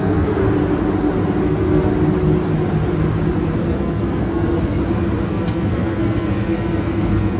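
Steady rumble of city traffic from cars on a busy multi-lane road viaduct, with a low steady hum running through it.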